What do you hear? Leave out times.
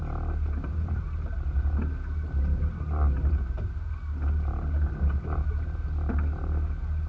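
Small outboard kicker motor running steadily, heard as a dull low rumble.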